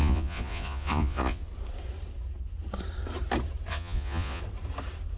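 Sharp plastic clicks and knocks from a gloved hand working an HVAC control wiring plug loose behind a dashboard, the loudest about a second in, over a steady low rumble.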